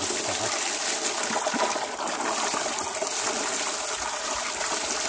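Well water pouring steadily from a hose into a plastic basin that is already part full, flowing strongly, while a hand swishes and splashes in the water.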